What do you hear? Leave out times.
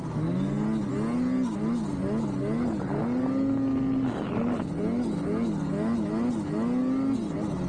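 Ski-Doo Summit Expert Turbo snowmobile's turbocharged two-stroke engine running hard as the sled is ridden through snow, revving up and dropping back again and again as the throttle is worked. The sled is new and still in its break-in miles.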